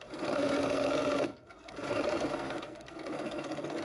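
Electric sewing machine stitching a quilt seam, running in two spurts: it stops briefly about one and a half seconds in, then starts again and runs on.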